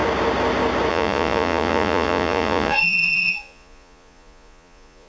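A loud, steady rushing noise that cuts off abruptly about three seconds in, with a short horn-like toot just as it stops. After that only a faint steady background remains.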